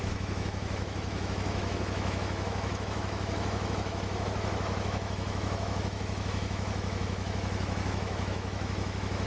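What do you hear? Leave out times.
Small engine of a ride-on 1/8-scale SOO Line F7A model locomotive running steadily as the train rolls along, a constant low hum with no change in pace.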